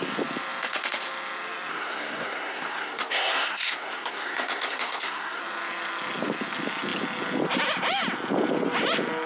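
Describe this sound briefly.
Chainsaw revving in short bursts, its pitch rising and falling again and again over steadier running, in sped-up footage.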